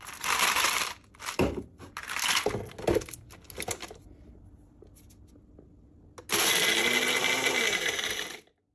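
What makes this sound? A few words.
blender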